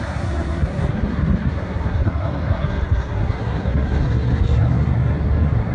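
Wind buffeting the microphone: an uneven, gusting low rumble with hiss above it.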